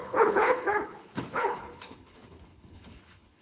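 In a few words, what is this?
dog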